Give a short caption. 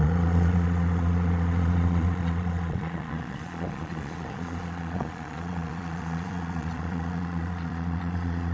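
County four-wheel-drive tractor's diesel engine working under load as it pulls a reversible plough through stubble, a steady drone that slowly fades as the tractor moves away.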